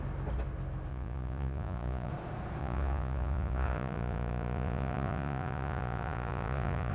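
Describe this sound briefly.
Fendt Favorit 611's six-cylinder diesel engine running, heard from inside the cab.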